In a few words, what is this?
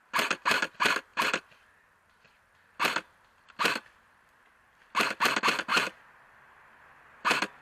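airsoft rifle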